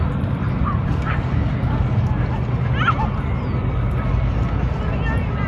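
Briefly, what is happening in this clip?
Outdoor lakeside ambience: a steady low rumble.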